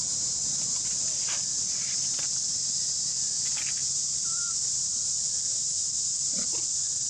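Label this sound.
monkey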